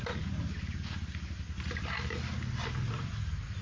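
A small engine idling with a steady low rumble, with a few light knocks and clatters over it.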